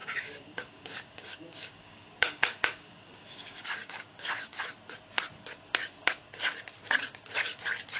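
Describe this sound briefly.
Metal spoon stirring and scraping a thick glutinous rice flour paste in a small metal pot.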